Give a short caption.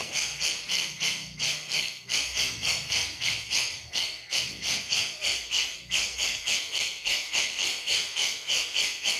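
Cucak jenggot (grey-cheeked bulbul) calling in its rapid 'besetan' chatter.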